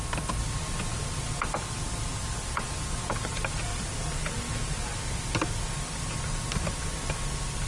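Scattered, irregular clicks of computer keyboard keys and a mouse, a few at a time rather than steady typing, over a steady low hum.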